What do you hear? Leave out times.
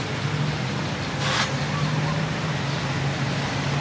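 Steady background hum of distant road traffic.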